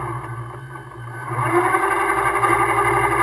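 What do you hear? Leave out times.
Motor of a radio-controlled model tugboat running with a steady whine over a low hum.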